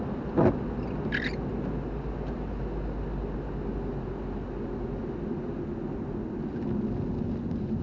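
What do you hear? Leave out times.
Steady low rumble of a car driving.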